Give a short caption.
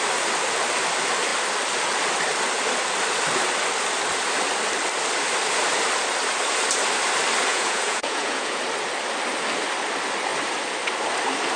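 Fast-flowing muddy stream rushing steadily, a continuous hiss of running water.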